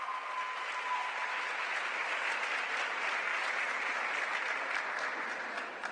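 Audience applauding in an auditorium, a steady patter of many hands that dies away near the end.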